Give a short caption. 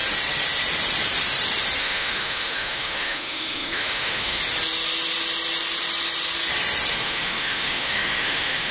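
Electric angle grinder running with its disc grinding into the copper header of a finned boiler heat exchanger: a steady, loud grinding noise that dips briefly a few times as the disc eases off the metal.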